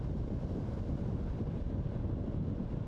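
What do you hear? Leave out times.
KTM 390 motorcycle's single-cylinder engine pulling away and accelerating.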